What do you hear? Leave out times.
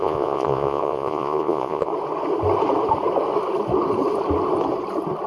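Muffled underwater rushing and gurgling of pool water, heard by a submerged camera as swimmers pass, with a few dull low thumps.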